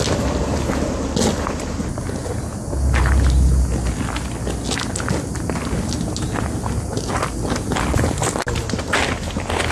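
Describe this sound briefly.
Footsteps on the gravel ballast of a narrow-gauge railway track: a few people walking, their steps making irregular short crunches.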